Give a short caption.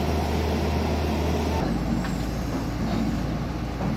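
Diesel engines of an excavator and a piling rig running under load while they pull a steel pile casing out of the ground.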